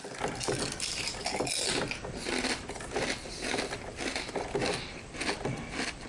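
Potato chip bag crinkling and rustling, with irregular crackles and crunches.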